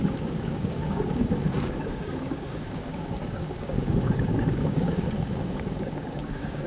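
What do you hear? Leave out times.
Scuba regulator breathing underwater.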